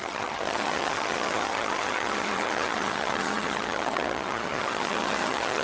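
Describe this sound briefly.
Choppy inlet water and surf rushing steadily, with wind buffeting the microphone.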